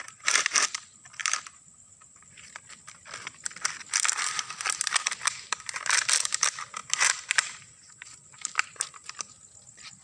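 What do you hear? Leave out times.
A dog biting and chewing a plastic bottle.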